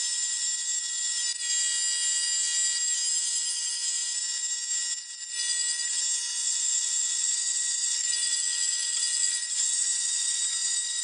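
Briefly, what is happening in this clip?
Mini lathe running with a steady high machine whine while cutting an aluminium disc.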